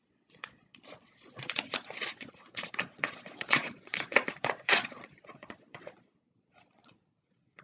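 Paper crinkling and rustling in quick irregular bursts as a greeting card and its envelope are handled and opened, thinning to a few faint rustles near the end.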